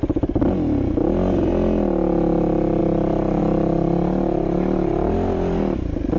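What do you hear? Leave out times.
Dual-sport motorcycle engine under way off-road, its revs rising and falling over and over as the throttle is worked, with several quick drops and pick-ups in pitch.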